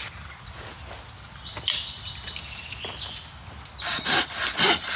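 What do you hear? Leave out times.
Batoning wood with a bushcraft knife: a wooden baton strikes the knife's spine to drive it into a log, and the wood cracks and splinters.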